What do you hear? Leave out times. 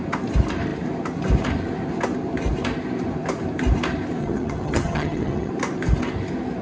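Single-cylinder engine of a 1986 Yamaha Moto-4 350 ATV being pulled over again and again with the recoil starter for a compression test, plug out and gauge in the spark plug hole, throttle wide open.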